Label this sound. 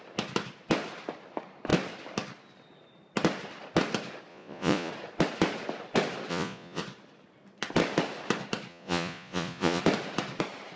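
fireworks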